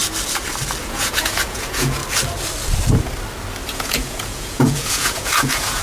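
Metal spoon scooping baking soda out of a carton wrapped in a plastic bag: scattered spoon taps and clicks with crinkling plastic, the sharpest about four and a half and five and a half seconds in.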